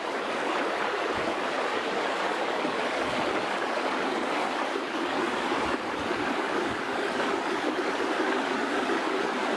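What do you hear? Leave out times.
Loud, steady rushing of a fast, shallow river churning into white water.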